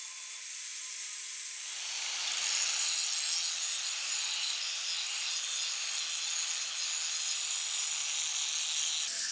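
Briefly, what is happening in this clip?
Angle grinder grinding rust off the steel blade of a meat cleaver, a harsh, continuous grinding whose motor note shifts as the disc is pressed on and eased off.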